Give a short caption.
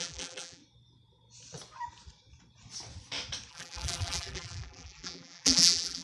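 A pug moving about.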